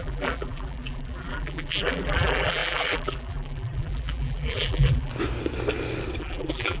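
Close-miked eating of stewed cabbage and sausage: a forkful taken in with a brief rush of sound about two seconds in, then soft, quiet chewing and mouth smacks.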